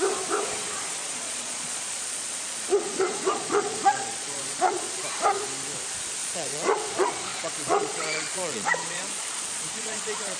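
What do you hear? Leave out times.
Steady rush of a waterfall.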